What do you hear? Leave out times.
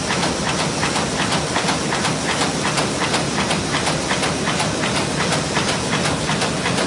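High-speed sheet-fed UV varnish coating machine running at production speed: a steady, dense mechanical hiss with a rapid, regular clicking.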